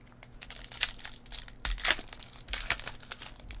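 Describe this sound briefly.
Foil wrapper of a Panini Select basketball card pack torn open and crinkled as it is pulled off the cards.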